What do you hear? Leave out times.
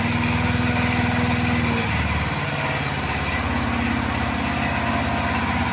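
Gasoline engine of a van-mounted DuroMax XP12000 generator running steadily.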